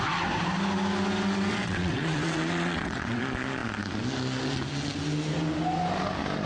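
Mitsubishi Lancer Evolution rally car's turbocharged four-cylinder engine working hard through corners: the revs climb and fall again and again as the driver shifts, brakes and accelerates.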